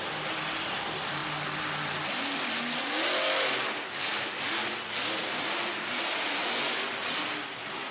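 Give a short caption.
Monster truck engine revving again and again, its pitch climbing and falling.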